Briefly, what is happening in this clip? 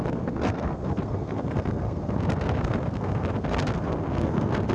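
Strong storm wind blowing across the microphone: a loud, steady rushing noise with frequent gusty crackles.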